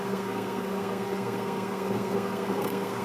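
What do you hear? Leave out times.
Steady machine whir and hum.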